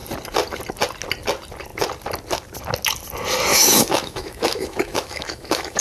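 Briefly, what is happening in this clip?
Someone biting and chewing crunchy food: a run of sharp crunches and chewing.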